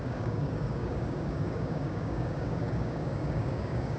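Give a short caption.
Steady low rumble aboard a large crude oil tanker underway, its machinery and wind on the deck.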